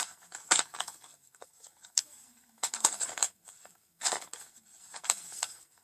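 Plastic cosmetics packaging and lip gloss tubes being handled: irregular crinkling and rustling with sharp plastic clicks, in several bursts with short pauses between.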